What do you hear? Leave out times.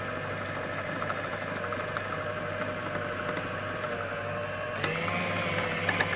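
An Anex food processor's motor runs steadily, its blade grinding minced mutton into a smooth kofta paste.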